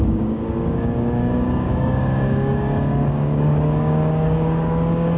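Subaru BRZ's 2.0-litre flat-four engine heard from inside the cabin, its pitch rising steadily as the car accelerates in one gear. It is a light 3,000-to-6,000 rpm pull on a fresh E85 tune, run so the ECU can relearn its fuel trims.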